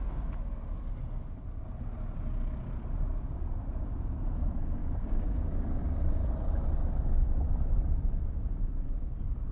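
A car driving past over a cobbled street, its engine rumble and tyre noise growing louder to a peak about two-thirds of the way through, then falling away near the end.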